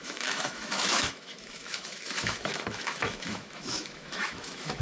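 Brown packing tape being cut and pulled off plastic-sack-wrapped parcels, with irregular crinkling and rustling of the plastic and a short loud rip about a second in.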